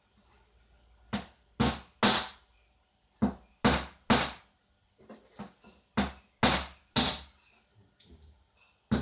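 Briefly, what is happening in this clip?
Small hammer driving nails into a wooden board: sharp, ringing blows in quick groups of two or three, with short pauses between groups.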